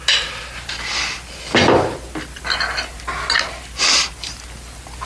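A spoon clinking and scraping against china dishes as food is served from a bowl onto a plate and eaten: a few short, separate knocks and scrapes, the loudest about one and a half seconds in.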